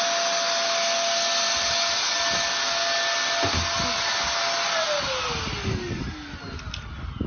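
Upright vacuum cleaner running with a steady whine, then switched off about four and a half seconds in, its motor pitch falling as it spins down. A sharp knock near the end.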